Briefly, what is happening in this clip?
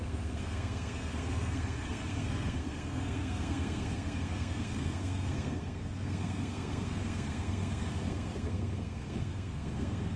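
Hitachi diesel-electric locomotive pulling out with a passenger train: a steady low engine drone that grows gradually louder as it approaches and draws alongside.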